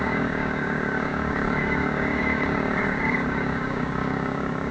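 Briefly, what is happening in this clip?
Dirt bike engine running while it is ridden over a rocky off-road track, heard from on the bike.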